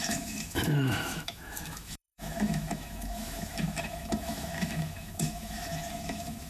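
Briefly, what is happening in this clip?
Bottoming tap being turned by hand with a tap wrench, cutting threads deeper into a cast-iron Atomic 4 engine block.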